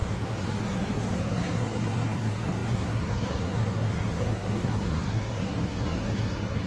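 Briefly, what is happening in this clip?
Interior of a Solaris Urbino 12 city bus under way: steady engine drone with tyre hiss from the wet road.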